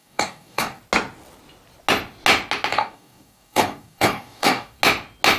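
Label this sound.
hammer on anvil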